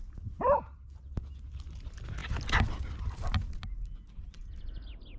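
A dog gives one short, high yelp-like bark, then a louder scuffle about three seconds in as the dogs move about on the path, with a low rumble of wind on the microphone. Near the end a bird calls with a quick run of short falling chirps.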